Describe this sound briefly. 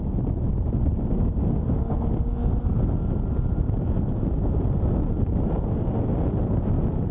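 Steady, heavy wind rush on a helmet-mounted camera's microphone while riding a Honda CBR600RR sport bike at highway speed.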